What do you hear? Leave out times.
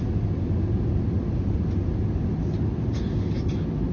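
Airliner cabin noise during the landing.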